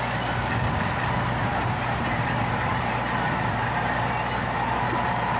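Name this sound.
hum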